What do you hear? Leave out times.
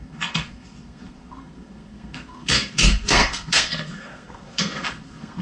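Clicking and knocking of paramotor cage hoop tubes and spars being handled and pushed together.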